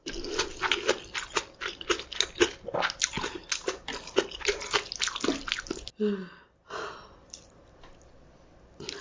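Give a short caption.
Close-miked eating: crunchy bites and chewing of kimchi and noodles, irregular wet clicks throughout.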